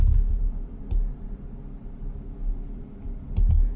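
Clicks from a computer mouse and keyboard: a quick run of clicks at the start, a single click about a second in, and a few more clicks with a dull thump near the end.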